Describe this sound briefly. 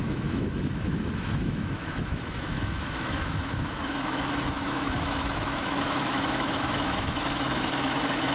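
Light biplane's Rotax 912 engine and propeller running as the plane taxis on grass.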